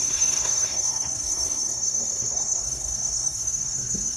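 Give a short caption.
Steady high-pitched drone of insects, louder for the first two-thirds.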